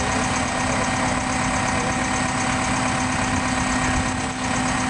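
An engine idling steadily at an even pitch.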